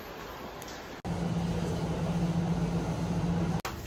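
Background noise of a subway station, then, after an abrupt cut about a second in, a louder steady low mechanical hum with a constant drone that stops just as suddenly shortly before the end.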